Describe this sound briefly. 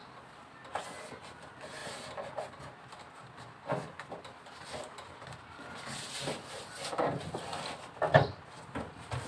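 Hands pressing and rubbing a foil-faced adhesive foam heat-insulation pad flat against the underside of a car's steel bonnet.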